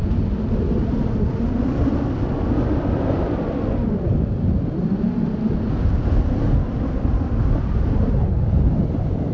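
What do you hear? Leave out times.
Wind rushing over the camera microphone of a paraglider in flight, a steady low buffeting rush.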